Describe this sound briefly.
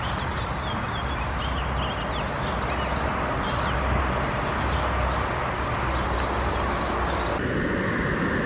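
Steady rush of pumped water running down water slides and splashing into run-out lanes and pools, echoing in a large indoor water park hall.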